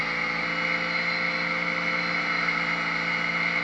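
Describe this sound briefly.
Work Sharp electric knife and tool sharpener running steadily, a knife blade drawn through its angle guide against the abrasive belt.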